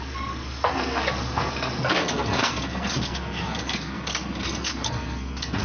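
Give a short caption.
Excavator engine running steadily as a low hum, with scattered knocks and clinks of rock.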